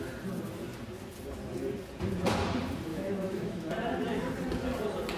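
A single sharp slap about two seconds in, a judoka's body or hand hitting the tatami mat, over steady overlapping voices in a large echoing hall.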